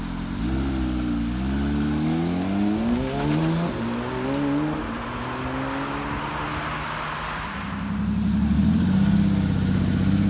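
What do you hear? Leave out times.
Porsche 911 flat-six engines idling.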